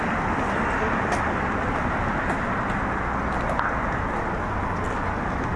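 City street ambience: a steady wash of road traffic noise.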